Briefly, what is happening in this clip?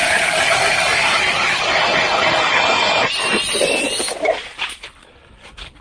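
Cordless drill spinning an ice auger through lake ice.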